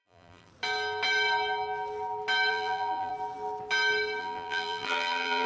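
Temple bells struck about seven times at an uneven pace, each strike ringing on into the next; about five seconds in, a louder, lower-pitched bell joins in.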